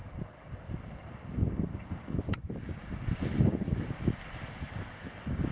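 Wind buffeting the microphone in uneven gusts, with one sharp click a little before the middle.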